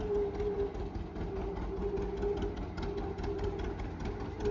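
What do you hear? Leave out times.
An engine running steadily.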